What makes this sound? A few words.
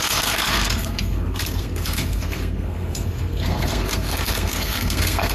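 paper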